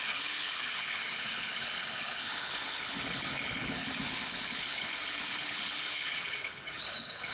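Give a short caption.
Cordless drill running a spinning carboy brush inside a glass carboy, the motor whining steadily while the brush churns the foamy solution against the glass.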